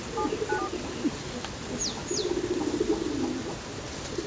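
Mobile phone keypad tones as a number is dialled: several short two-note beeps in the first second. Doves coo repeatedly in the background, with two quick high bird chirps about two seconds in.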